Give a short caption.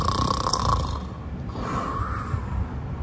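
A woman's voice imitating snoring, two snores.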